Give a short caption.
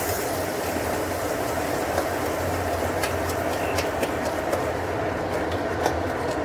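Mutton curry being stirred in an open aluminium pressure cooker over a gas flame: a steady sizzle, with about four sharp knocks of the spoon against the pot.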